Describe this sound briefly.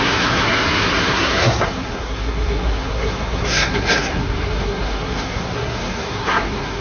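Machining on a metal lathe.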